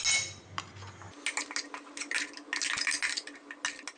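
A metal spoon scraping and clinking against the inside of a stainless-steel mixer-grinder jar as thick ground coconut-and-rice batter is scraped out, in irregular clusters of sharp clinks.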